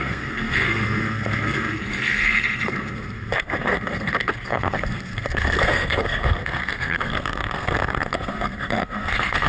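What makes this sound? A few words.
freight train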